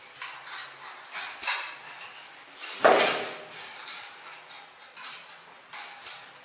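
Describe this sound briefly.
Small clicks, clinks and scrapes of a folding multi-angle ruler being opened, adjusted and laid on a ceramic floor tile.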